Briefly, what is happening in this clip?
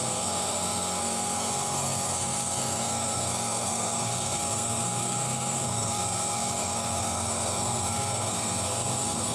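Car engine running steadily during an engine carbon-cleaning job.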